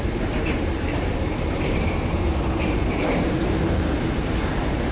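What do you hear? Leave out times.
Steady low rumble inside an airport jet bridge, with faint short squeaks now and then.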